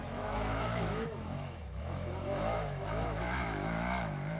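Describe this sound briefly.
Side-by-side UTV engine revving hard and repeatedly, its pitch rising and falling as the throttle is worked on a trail climb.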